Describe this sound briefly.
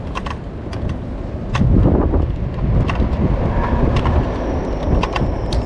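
Rumble of a Bird electric scooter's small wheels rolling over rough asphalt, with wind buffeting the microphone and frequent clicks and rattles from the scooter jolting over bumps.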